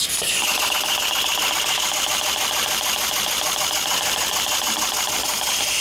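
Small oscillating-cylinder (wobble) model steam engine running on compressed air: a fast, even stream of exhaust puffs and light mechanical clatter that starts up right at the beginning, running on very little air.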